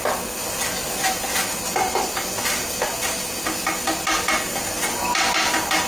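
Hard cheese being grated by hand onto a plate: faint, irregular scrapes and light clicks, coming more often in the second half.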